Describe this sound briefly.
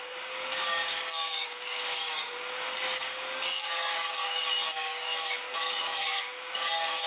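Handheld electric grinder working an aluminum skid plate: a steady high motor whine under a harsh grinding rasp that eases off briefly now and then as the wheel lifts from the metal.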